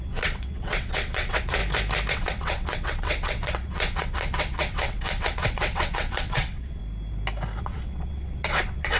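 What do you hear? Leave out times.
Kitchen knife chopping white radish into small pieces on a wooden chopping board.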